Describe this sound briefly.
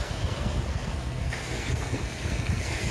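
Steady wind buffeting the microphone over sea water washing and splashing.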